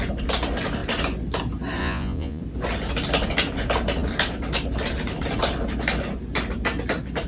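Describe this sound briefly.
Typing on a ThinkPad laptop keyboard: an uneven patter of light key taps.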